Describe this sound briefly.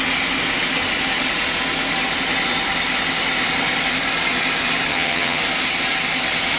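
Band sawmill running steadily, its blade cutting lengthwise through a log with a continuous whining hiss of blade and machine.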